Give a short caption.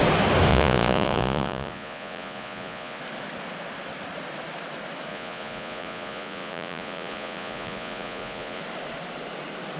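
Water trickling and dripping inside a small flooded mine adit.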